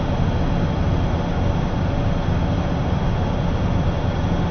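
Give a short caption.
Steady in-cockpit noise of an Embraer Phenom 100 jet on approach: airflow noise with the high whine of its twin Pratt & Whitney PW617F turbofans.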